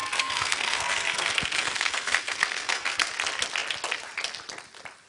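Audience applauding: dense, even clapping that dies away near the end, with one short high held call over it at the start.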